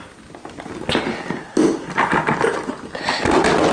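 Hard plastic clamshell of an LOL Pearl Surprise toy being prised open by hand: scattered plastic clicks and knocks with handling rustle, and a quick run of clicks near the end as the shell comes apart.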